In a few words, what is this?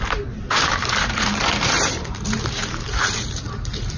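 paper sheet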